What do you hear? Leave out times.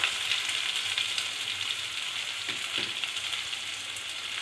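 Chopped onion sizzling in hot oil with mustard seeds and dals in a stainless steel pot, stirred now and then with a wooden spatula.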